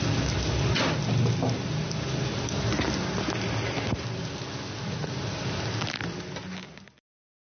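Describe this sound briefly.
Egg-coated bread toast sizzling in hot oil in a frying pan, with a few sharp clicks against the pan.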